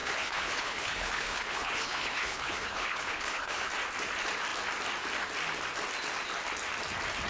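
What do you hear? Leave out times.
Concert audience applauding with dense, steady clapping.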